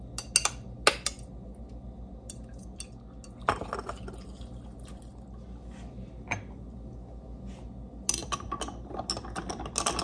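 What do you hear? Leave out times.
Kitchen dishes and utensils being handled.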